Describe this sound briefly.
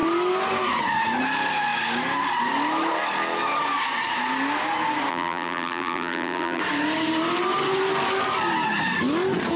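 Cars spinning donuts.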